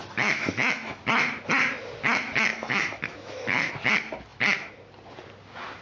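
Pink rubber pig squeaky toy squeezed over and over: about ten short, sharp squeaks, a couple a second, stopping about four and a half seconds in.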